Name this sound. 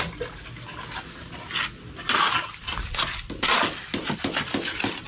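trowel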